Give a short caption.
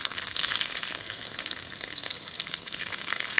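Jalebi batter deep-frying in hot oil in a miniature wok: a dense sizzle full of small crackles and pops.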